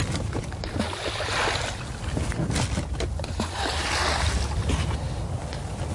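Balls of groundbait thrown by hand splashing down in the river, over a steady low rumble, with several sharp knocks scattered through.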